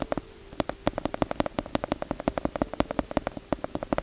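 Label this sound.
tapping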